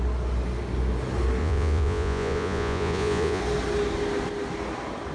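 Giant wooden spinning top turning on its base, a steady rumbling whir with a faint hum that swells and then eases off.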